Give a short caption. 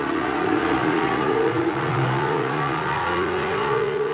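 Racing engine on an engine dynamometer at full throttle under load, revving up through a power pull from about 5,000 toward 6,000 rpm.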